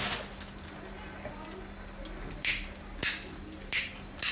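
A disposable lighter being clicked four times in quick succession, about half a second apart, and catching a small flame.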